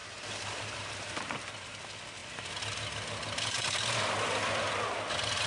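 A vehicle engine idling with a steady low hum. There is one sharp click about one and a half seconds in, and loud bursts of rushing hiss come about three and a half seconds in and again near the end.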